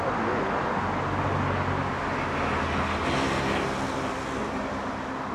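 Steady vehicle rumble with a low engine hum.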